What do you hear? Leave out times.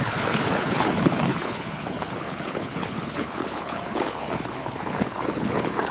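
Horse moving through tall grass: muffled hoofbeats and grass swishing against its legs.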